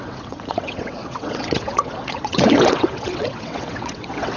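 Lake water lapping and trickling around a man wading waist-deep with a large carp held in the water, with small drips and one louder splash a little over halfway through.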